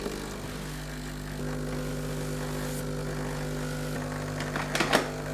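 The vibratory pump of a Breville Barista Express Impress espresso machine runs steadily as a shot is pulled, a low buzzing hum that starts abruptly and grows a little fuller about one and a half seconds in.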